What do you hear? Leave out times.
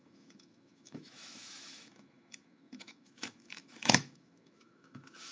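A sealed cardboard shipping case being opened by hand: packing tape tearing, cardboard flaps scraping and rustling, with a few sharp knocks.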